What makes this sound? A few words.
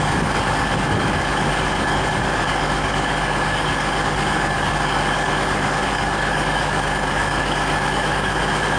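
diesel train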